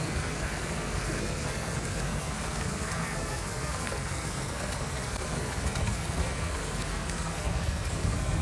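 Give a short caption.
Heavy rain pouring steadily onto wet paving, a dense, even hiss, with an uneven low rumble underneath.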